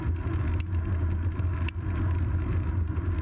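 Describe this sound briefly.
Loud, steady, deep rumble of wind buffeting and road vibration picked up by a seat-post-mounted GoPro Hero 2 in its housing as the bicycle rolls over asphalt, with small ticks and knocks scattered throughout.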